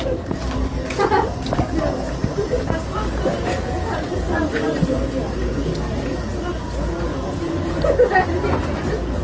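Low, indistinct talk from the people at the meal over a steady low background rumble, with two sharp clicks a couple of seconds in.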